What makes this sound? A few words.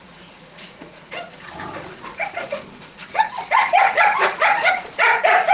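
dog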